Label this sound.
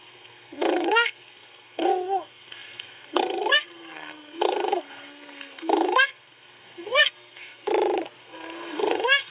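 voice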